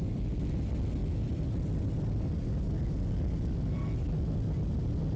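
Steady loud low rumble inside the cabin of a Boeing 737-700 on approach, from a window seat over the wing: the jet engines and the rush of air past the fuselage and the extended flaps.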